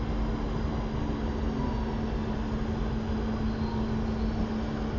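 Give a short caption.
Electric hybrid car ferry's machinery running, a steady low rumble heard on the open car deck with wind on the microphone.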